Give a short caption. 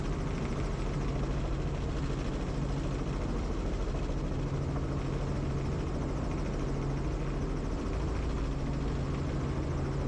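Helicopter engine and rotor running steadily: a constant loud drone with a low, unchanging hum.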